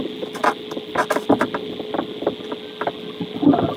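Dry-erase marker writing on a whiteboard: faint, irregular short squeaks and taps of the pen strokes, over a steady faint room hum.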